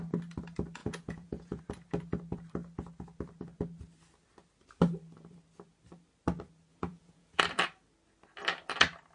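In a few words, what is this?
clay pounding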